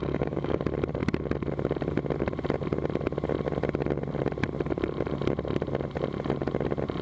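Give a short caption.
Cessna 182RG's six-cylinder Lycoming engine and propeller droning steadily, heard inside the cockpit with airflow noise.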